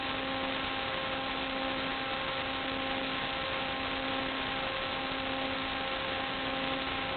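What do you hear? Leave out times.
Steady electrical hum with hiss: a set of fixed tones over an even hiss. The lowest tone pulses slowly and evenly. It is noise on the audio of a recorded video feed, not a sound from the scene.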